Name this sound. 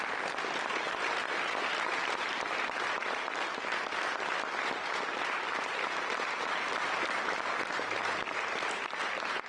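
audience applause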